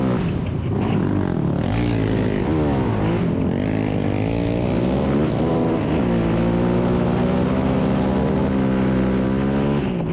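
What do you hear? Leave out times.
A 450-class sport quad's single-cylinder four-stroke engine racing, heard on board, its pitch climbing as it speeds up and dropping back as it backs off, over and over lap after lap.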